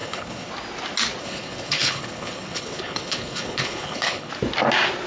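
Small plastic RC buggy gearbox housing being handled as its halves are fitted together and screws are set in: scattered small clicks and taps, with a longer, louder scrape about four and a half seconds in.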